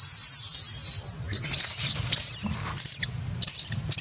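Baby long-tailed macaque screaming in shrill distress cries, calling for its mother: one long scream, then a run of short shrieks about every half second.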